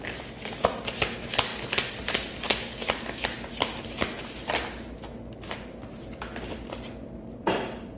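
A deck of tarot cards shuffled by hand: a quick, uneven run of card clicks and slaps for about five seconds, then a quieter stretch and one more card snap near the end.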